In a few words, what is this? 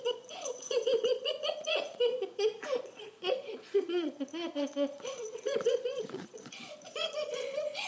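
laughter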